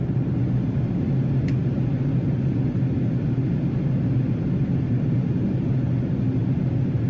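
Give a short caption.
Jet airliner cabin noise in cruise: a loud, steady low hum with rushing air above it.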